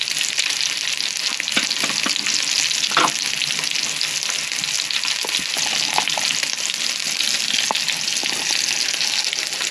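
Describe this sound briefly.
Steak frying in a pan over a spirit burner, a steady crackling sizzle with a few separate pops.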